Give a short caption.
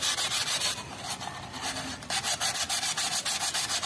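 Fine sandpaper, rolled up and twisted back and forth inside an Isuzu Elf drum-brake wheel cylinder's bore, rasping in quick strokes broken by a few short pauses. It is smoothing the bore so the new rubber wheel-cylinder cups will seal and not wear out quickly.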